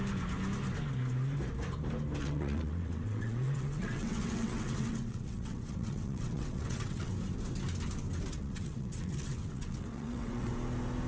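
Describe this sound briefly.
Ford AU Falcon XR6's straight-six engine revving up and down while the car drifts, heard from inside the cabin.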